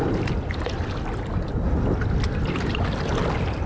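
Steady wind noise on the microphone over water lapping, with small drips and splashes from a kayak paddle.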